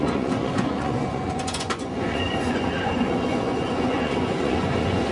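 Old-style electric tram running along its rails with a steady rumble, and a short run of clicks from the wheels and track just before two seconds in.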